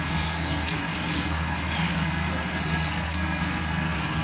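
A steady low hum of a running appliance or fan. Near the end comes one brief loud rustle as the thin bag is handled.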